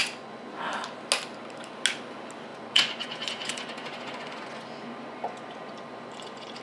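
Plastic screw cap being twisted off a Gatorade bottle: several sharp clicks, then a quick run of ticks about two and a half seconds in.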